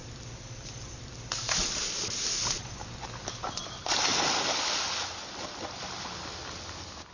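A scuba diver in full gear stepping off a small boat into the sea, hitting the water with a splash about three and a half seconds in. A brief hiss comes about one and a half seconds in, and a steady low engine hum runs underneath until just before the end.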